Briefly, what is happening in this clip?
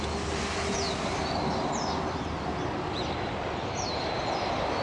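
Outdoor ambience.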